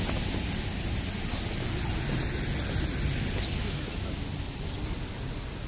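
Outdoor ambience: a low wind rumble on the phone's microphone under a steady high-pitched hiss, with no distinct events.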